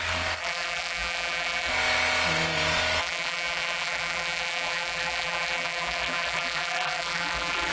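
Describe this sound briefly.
Cordless 24-volt battery pressure-washer gun running steadily: the electric pump motor's hum under the hiss of a strong high-pressure water jet spraying onto a scooter's plastic panels and engine.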